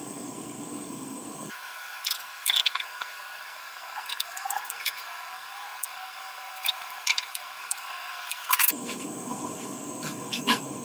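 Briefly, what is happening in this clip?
Scattered light clicks, taps and scrapes of hand tools on a wooden cabinet door: a pencil marking and a steel carpenter's square being laid down and handled, with a few sharper clicks.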